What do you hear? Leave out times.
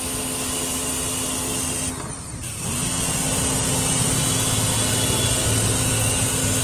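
Electric pressure washer running with a steady motor hum while its jet of water hisses onto the finned coil of a split AC indoor unit.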